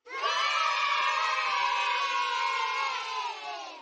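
A crowd of children cheering and shouting together, held steadily for about three seconds and then fading away near the end.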